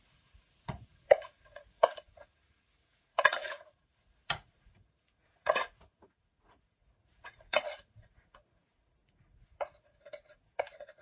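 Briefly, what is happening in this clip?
A serving utensil clinking against a blue glass plate as food is served onto it.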